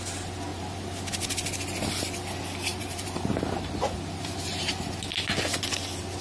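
Clear plastic tub of sand being handled: faint crackling rustles, then a few sharp clicks about five seconds in and one more near the end.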